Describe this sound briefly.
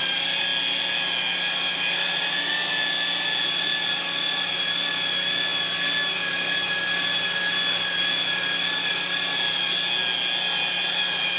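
Makita electric rotary polisher running at steady speed with an even whine, its wool pad rubbing across a solid surface countertop as the surface is polished to a gloss.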